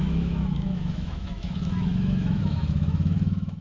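A small engine or motor running steadily: a loud, low, rapidly pulsing hum that cuts off suddenly near the end.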